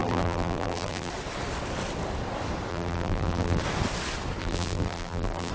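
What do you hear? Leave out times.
Wind buffeting the microphone over choppy water rushing and splashing along the hull of a Maxi 95 sailboat under sail, rising and falling in surges.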